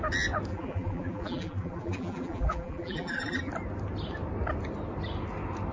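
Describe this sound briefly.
Rainbow lorikeets calling in short, irregular screeches and chirps, scattered through the whole stretch.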